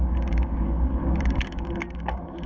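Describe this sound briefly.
Steady low rumble of wind buffeting and road vibration on a bicycle-mounted camera's microphone while riding, mixed with car traffic.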